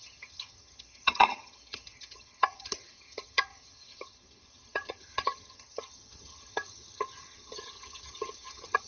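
A wooden spatula stirs sliced onions frying in oil in a clay handi, giving irregular knocks and scrapes against the pot over a light sizzle. The loudest knock comes about one and a half seconds in.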